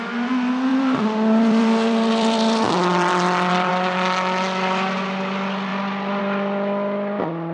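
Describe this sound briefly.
Volvo S60 Polestar TC1 touring car's turbocharged 1.6-litre four-cylinder engine accelerating hard. The revs climb in rising sweeps, with several sudden drops in pitch as it changes up a gear.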